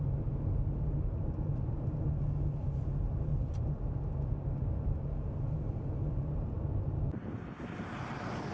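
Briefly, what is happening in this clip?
Steady low rumble of a running vehicle engine mixed with wind.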